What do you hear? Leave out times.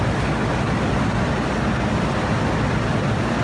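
Rooftop air-conditioning unit running: a steady, even rushing noise with a deep hum under it.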